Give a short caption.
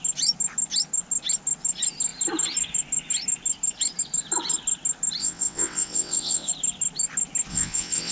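Red-whiskered bulbul nestlings and parent calling at the nest.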